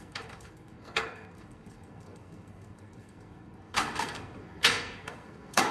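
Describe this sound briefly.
Rifles clanking and rattling against a metal weapons rack as they are handled. A few light clanks come early in the stretch.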